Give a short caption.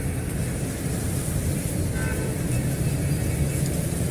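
A steady low rumble with a faint high hiss above it, unchanging throughout.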